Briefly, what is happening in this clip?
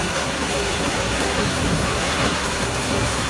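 Rain mixed with hail falling on pavement, parked cars and grass: a steady hiss.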